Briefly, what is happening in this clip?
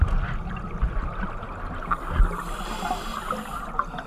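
Scuba divers' exhaled breath bubbling out of their regulators, heard underwater.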